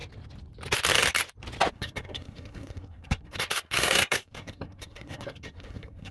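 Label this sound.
impact wrench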